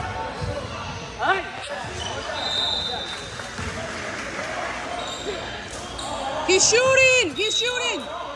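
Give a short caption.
A basketball bouncing on a hardwood gym floor during play, in a large echoing hall.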